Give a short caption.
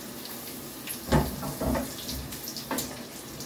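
Hot oil sizzling steadily in a frying pan.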